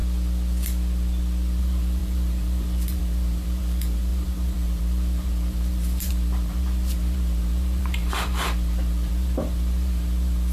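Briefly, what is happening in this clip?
Sharp scissor snips trimming the orange hair body of a bass diver fly into shape, a dozen or so irregular cuts, some in quick pairs, over a steady electrical hum.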